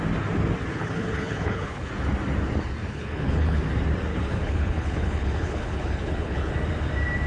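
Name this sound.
crane engine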